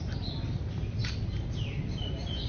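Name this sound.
bird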